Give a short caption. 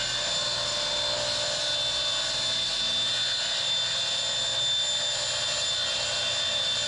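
Table saw cutting a 4-inch PVC port tube as the tube is turned in a cradle jig against the blade.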